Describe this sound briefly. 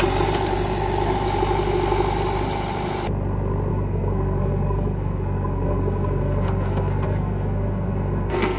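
JCB 3DX backhoe loader's diesel engine running steadily under work, with a low steady hum.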